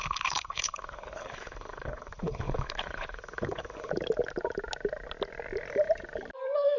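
Splashing as a swimmer and the camera plunge into a pool, then the muffled, gurgling wash of sound heard underwater. About six and a half seconds in it cuts to a voice humming a tune.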